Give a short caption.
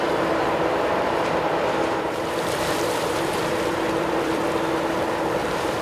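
The ferry Mega Andrea's engines and machinery droning as a steady hum with a held tone, over a steady hiss.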